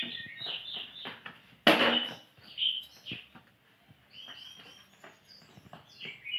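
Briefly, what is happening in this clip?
Birds chirping on and off.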